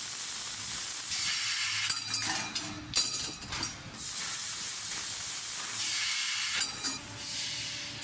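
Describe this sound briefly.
Laser pipe cutting machine cutting a thin-walled welded tube.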